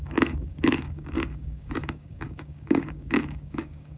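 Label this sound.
chalk chewing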